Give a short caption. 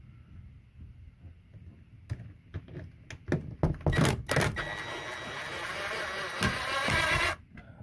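Cordless drill/driver running to back out the square-head screws holding the door's hanging hardware.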